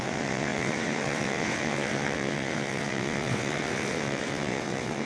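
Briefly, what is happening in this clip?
Strong surf breaking and washing over a rocky, pebbly sea shore, a steady rush of water.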